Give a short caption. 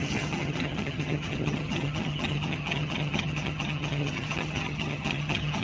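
Small fishing boat's engine running steadily at low speed, a fast, even pulsing hum.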